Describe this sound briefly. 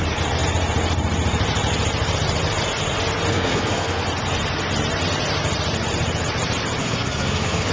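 Road traffic heard from a moving bike: a steady rush of wind and road noise on the microphone, with vehicle engines running and rising and falling in pitch as the rider filters past.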